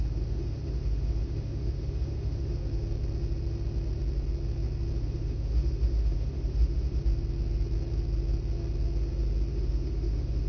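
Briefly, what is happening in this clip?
Porsche Boxster's flat-six engine idling while the car stands still: a steady low rumble with a steady hum, picked up through the car's hood-mounted camera.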